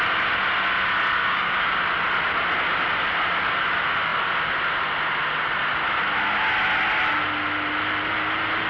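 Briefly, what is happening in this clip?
Toyota GT86 driven on a winding mountain road: a steady rush of wind and road noise over its low-mounted camera, with the car's flat-four engine underneath.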